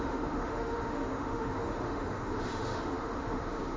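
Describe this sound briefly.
Steady road and engine noise of a car driving, heard from inside the cabin, with faint talk at times.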